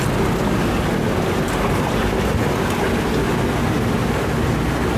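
Steady rushing water noise from a large saltwater fish tank's circulation and aeration, with a few faint ticks.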